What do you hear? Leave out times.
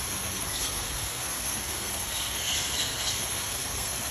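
Steady rush of a small waterfall splashing onto rocks.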